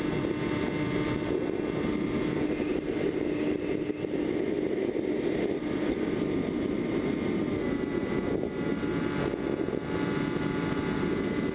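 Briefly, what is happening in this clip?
Electric motor and propeller of a HobbyKing EPP foam FPV plane heard from its onboard camera in flight: a steady droning whir mixed with rushing air.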